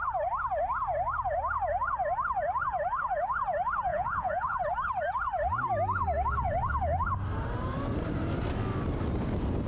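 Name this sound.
siren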